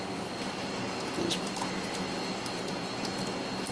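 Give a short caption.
Small clicks and taps from hands handling a tube of plumber's faucet valve grease and the plastic agitator parts.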